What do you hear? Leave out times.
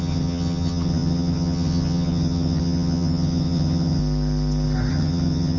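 Steady electrical mains hum with its buzzing overtones, unchanging in level.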